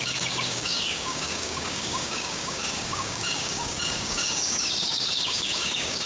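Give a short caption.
Prairie dog barking.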